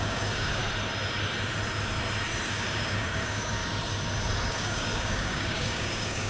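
An aircraft engine running steadily nearby: a constant low hum with a faint high whine over it.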